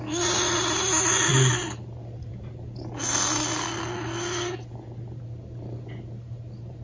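Black kitten meowing in two long, hoarse calls, its voice raspy from crying so much.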